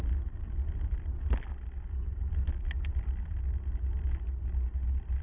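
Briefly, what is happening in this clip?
Wind buffeting the microphone of a handlebar-mounted camera as a bicycle rolls fast over a gravel path, giving a steady heavy low rumble with tyre noise on the gravel.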